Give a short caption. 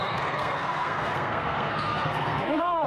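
Indoor volleyball rally in a large hall: the ball being played and shoes squeaking on the court, with a few short gliding squeals or calls.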